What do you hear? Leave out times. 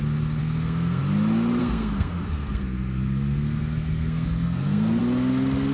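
Jaguar E-Type Series 3's 5.3-litre V12 engine, warming up after a cold start.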